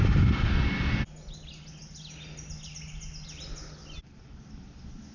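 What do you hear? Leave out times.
Outdoor ambience that changes at sudden cuts.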